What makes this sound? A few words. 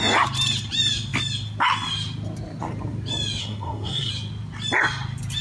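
dog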